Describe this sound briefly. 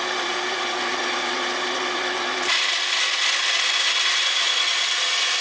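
Skil benchtop bandsaw running and cutting through a sheet of Lexan polycarbonate, a steady machine noise.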